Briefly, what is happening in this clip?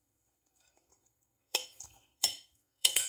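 A metal spoon and a glass bowl knocking and scraping against a stainless-steel mixing bowl.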